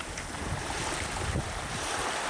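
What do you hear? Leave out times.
Small waves washing onto a sandy shore, the rush of water swelling and fading several times, with wind on the microphone.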